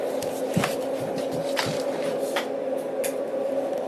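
Room tone: a steady low hum with a handful of faint clicks and taps.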